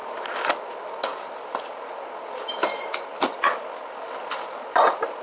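Scattered short clicks and knocks, the loudest about five seconds in, with a brief high squeak about three seconds in.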